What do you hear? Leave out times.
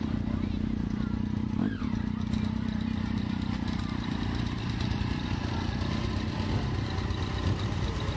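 Motorcycle engine idling steadily, with voices in the background.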